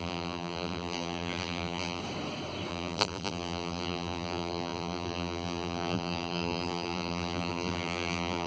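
Steady outdoor background noise with one sharp click a little over two and a half seconds in.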